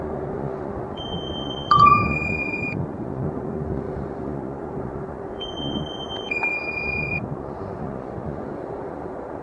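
Drone remote controller sounding a two-note warning beep, a higher tone stepping down to a lower one, twice, a few seconds apart. This is typical of the drone's low-battery warning. A sharp click comes with the first beep, over steady outdoor noise.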